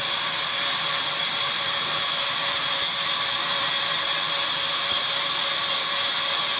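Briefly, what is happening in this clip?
Sawmill band saw ripping lengthwise through a log: a steady, unbroken whine of the running blade over the rasp of the cut.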